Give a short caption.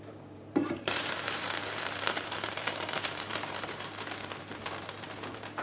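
Hot water splashing and dripping back into a stainless steel pot as a softened Kydex cheek rest is lifted out of it.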